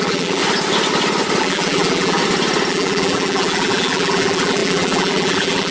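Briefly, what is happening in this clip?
Small engine of a borehole-drilling setup running steadily at constant speed.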